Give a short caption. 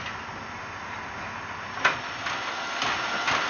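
Soo Line 4-6-2 steam locomotive #2719 moving slowly at close range.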